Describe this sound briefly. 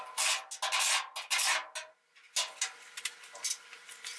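Irregular metallic clanking, rattling and scraping in short bursts, as the steel bed of a 1964 Chevy pickup is worked loose and tipped up off its frame.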